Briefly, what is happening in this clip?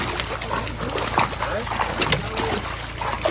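Many milkfish thrashing and splashing in shallow pond water as they are crowded in a harvest net: a continuous patter of many small splashes, with people talking.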